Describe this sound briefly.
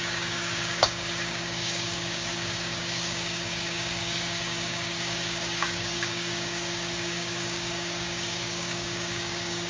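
Butter and leftover crab cooking liquid sizzling gently in a carbon-steel wok over low heat, as a steady hiss over a low hum.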